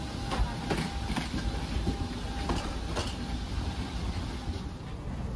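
Carry-on suitcase wheels rumbling along a jet bridge floor, with sharp clacks every so often as the wheels cross floor joints. The loudest clack comes near the end, as the bag rolls over the threshold into the gate area.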